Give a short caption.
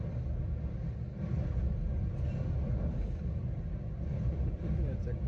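Film soundtrack playing through cinema speakers: a heavy, steady low rumble of a train in motion, with voices over it.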